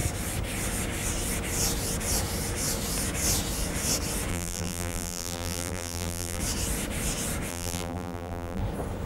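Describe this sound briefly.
Chalkboard being wiped with a duster: repeated rubbing strokes across the board.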